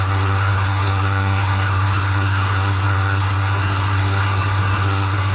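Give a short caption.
Engine and propeller of a microlight trike droning steadily in flight: a loud, even hum with a steady higher whine above it.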